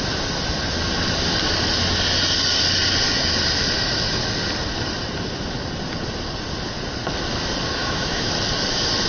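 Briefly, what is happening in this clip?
Hiss of tyres running on rain-soaked asphalt, swelling and fading several times, with a few sharp clicks.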